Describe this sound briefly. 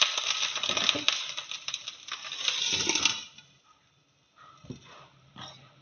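Water poured into a hot non-stick frying pan beside a souffle pancake, hissing and sizzling loudly as it turns to steam to cook the pancake through.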